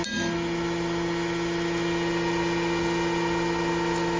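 A single sharp crack about a quarter second in as the TIG-welded 4130 steel tube gives way under tension, at about 6,740 lb. It sounds over the steady hum of the tensile testing machine's motor.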